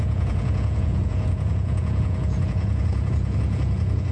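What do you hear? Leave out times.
Wooden abra water taxi's inboard diesel engine running steadily underway, a constant low drone.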